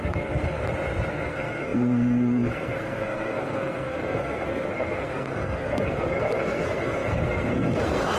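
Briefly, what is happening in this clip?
Hero Passion Pro single-cylinder motorcycle running along the road, recorded by the rider, with steady wind and road noise.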